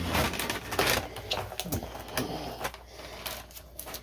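Clear plastic blister packaging of a Pokémon card box crinkling and clicking as it is handled, in a run of irregular sharp clicks and crackles.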